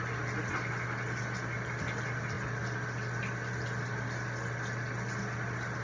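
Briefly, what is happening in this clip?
Steady rush of water running from a bathtub faucet into the tub, unbroken throughout, with a few faint ticks.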